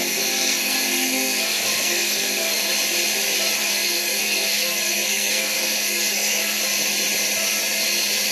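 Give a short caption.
Electric mixer running steadily, its beaters whipping a thick white mixture in a bowl.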